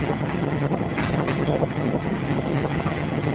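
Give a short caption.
Passenger train running along the line, heard from an open carriage window: steady running noise of steel wheels on the rails.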